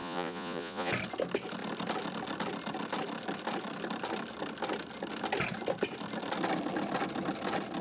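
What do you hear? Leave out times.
c. 1912 Domestic Type A 1½ hp sideshaft engine running steadily.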